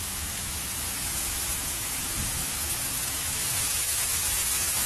Leeuw-Saint-Pierre, Belgique - Wind in the reeds
The wind in the reeds and a small barge arriving in the sluice (Ruisbroeck sluis).